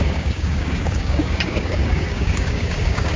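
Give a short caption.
Steady wind rumble on the microphone outdoors, with a few light clicks as plates and food containers are handled.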